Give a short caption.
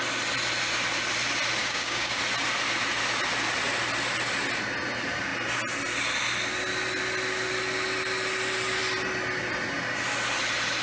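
Rug Doctor carpet-shampooer vacuum motor running, sucking through the upholstery hand tool as it is drawn over wet cloth seat fabric.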